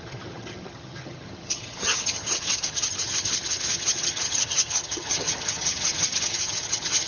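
Dry seasoning rattling in a plastic Grill Mates shaker, shaken rapidly over a raw ribeye. It starts after a quiet second or two and runs on as a fast string of crisp shakes.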